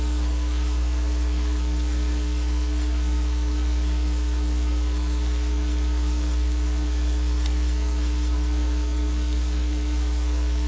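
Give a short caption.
Steady low mains hum with faint hiss and a thin high whine; no other sound.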